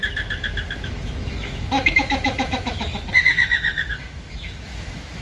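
A flock of flamingos calling: three bursts of rapid, chattering calls, the middle one lower-pitched.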